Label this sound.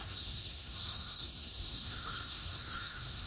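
birds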